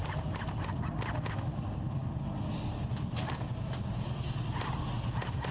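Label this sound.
airsoft gunfire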